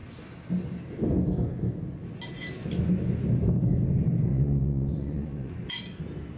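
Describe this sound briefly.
A steel serving spoon clinks against a ceramic rice bowl a few times as rice is scooped out.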